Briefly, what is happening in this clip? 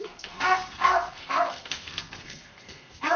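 A dog giving short, high yelping barks.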